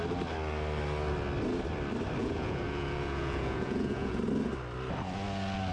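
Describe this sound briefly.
Dirt bike engine being ridden hard, repeatedly revving up and dropping back as the throttle opens and closes and it shifts gears.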